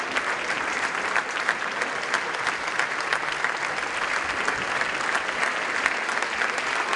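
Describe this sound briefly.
Concert audience applauding: many hands clapping in a dense, steady wash that holds at the same level throughout.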